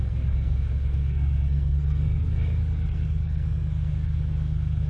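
Ram Power Wagon's HEMI V8 running with a steady low rumble as the truck's front bumper pushes against a leaning wall; the engine note shifts about two seconds in.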